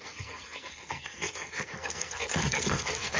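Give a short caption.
Two small terriers panting faintly as they wrestle and play together.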